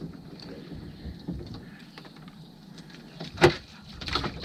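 Wire-mesh crawfish trap being handled against a boat, with one sharp loud knock about three and a half seconds in, followed by a few lighter rattling knocks.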